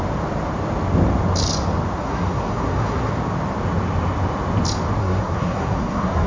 Contención Island Day 28 outer northeast - Walking to the sounds of Contención Island Day 28 Monday February 1st
The Poplars Roseworth Avenue The Grove Stoneyhurst Road West Stoneyhurst Road Back Dilston Terrace
The metro rumbles
beyond a brick wall
Distant voices
A car passes and parks
a woman gets out
and goes into one of the houses
England, United Kingdom, 1 February, 13:41